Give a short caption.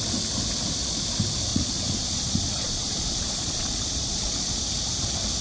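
A chorus of cicadas buzzing steadily.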